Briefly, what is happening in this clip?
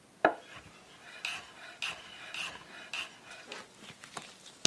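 Food-prep sounds on a wooden cutting board. First come a few sharp separate taps and knocks.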